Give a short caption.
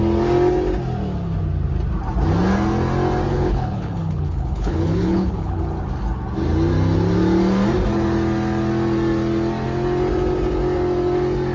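Chevrolet C10 drift truck's engine heard from inside the cab, running at high revs under throttle. The revs drop and climb back several times through the lap.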